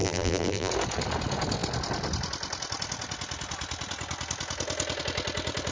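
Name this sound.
tractor engine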